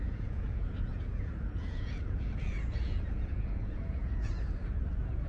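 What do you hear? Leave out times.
Gulls calling on and off over the river, several short cries scattered through, over a steady low rumble.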